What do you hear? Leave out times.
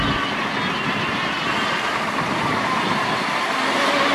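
Heavy diesel engines running: a dump truck's engine works under load as its hydraulic hoist raises the loaded bed to tip dirt, with a bulldozer's engine running close by. The engine pitch slowly rises and falls.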